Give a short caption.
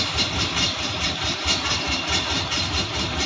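Light street traffic: motorcycles, auto-rickshaws and cars running past, with a fast, even ticking underneath.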